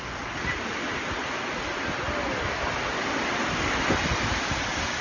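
Surf washing up onto the shore, swelling louder about four seconds in, with wind buffeting the microphone.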